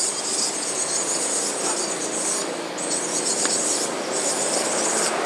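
Insects buzzing in a high-pitched drone that breaks off every second or so, over steady outdoor background noise.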